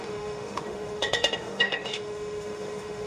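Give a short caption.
A utensil clinking against a metal cooking pot.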